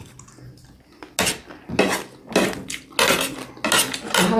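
Metal spoons clinking and scraping against plates. After a quiet first second comes a quick string of sharp clinks and scrapes.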